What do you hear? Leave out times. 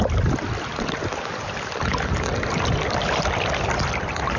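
Shallow rocky river rushing over stones.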